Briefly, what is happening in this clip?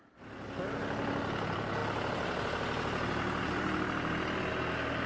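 John Deere utility tractor's diesel engine running steadily as the tractor drives past with a load of dirt in its front loader.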